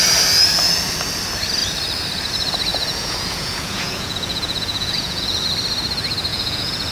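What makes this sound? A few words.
drone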